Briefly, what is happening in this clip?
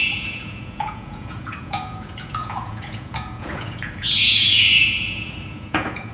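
A metal ladle dipping into a glass bowl of milk-and-yogurt mixture and pouring it into small glass jars.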